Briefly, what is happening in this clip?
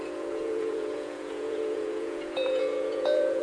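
Chimes ringing: long, overlapping tones swelling and fading slowly.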